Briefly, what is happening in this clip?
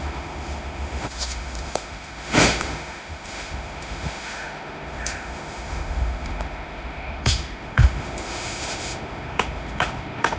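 A mallet knocking tent pegs into the ground.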